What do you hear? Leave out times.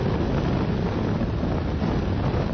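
Loud, steady wind noise from the rushing airflow of a hang glider in flight buffeting the microphone.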